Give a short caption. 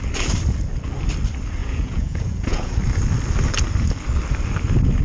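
Mountain bike riding down a loose gravel trail: wind buffeting the onboard camera's microphone as a low rumble, over tyres crunching on gravel and scattered clicks and rattles from the bike.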